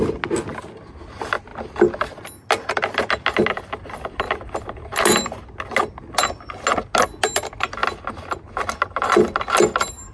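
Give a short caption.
Metal clicks, clinks and rattles as a Stihl MS261C chainsaw's 3/8 chain, guide bar and clutch drum with rim sprocket are taken off by hand: loose chain links jangle and metal parts knock on the bench.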